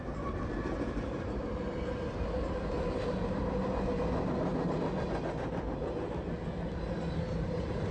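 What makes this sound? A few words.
freight train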